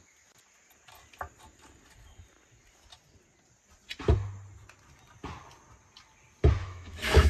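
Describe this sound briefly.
Buttermilk gurgling and splashing as it pours from a clay butter churn into a clay bowl, with a few knocks as the churn is handled.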